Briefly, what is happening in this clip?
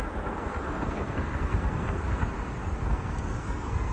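Steady low rumble of road and wind noise inside a moving car.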